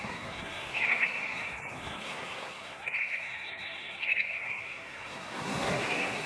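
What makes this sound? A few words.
bird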